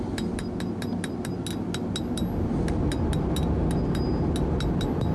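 Quick hammer blows on hot, thin steel strap stock over a blacksmith's anvil, about four a second, each with a short metallic ring, drawing the piece out to a taper.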